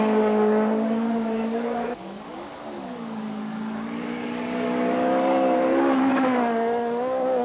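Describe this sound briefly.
Rally car engines at high revs.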